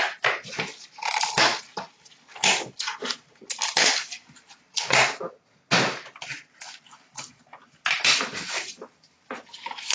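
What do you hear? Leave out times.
Hard plastic card cases and box packaging being handled and opened.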